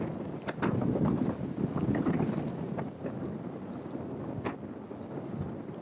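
Rushing wind noise from the airflow over a hang glider in flight buffeting a wing-mounted camera's microphone. Two sharp knocks break through, the louder about a second in and another about four and a half seconds in.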